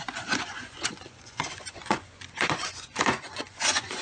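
Fingers picking and tearing at a cardboard advent calendar door: a few short scratchy rips and taps, the clearest in the second half.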